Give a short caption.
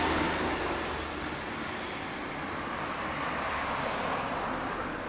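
Road traffic passing on the street.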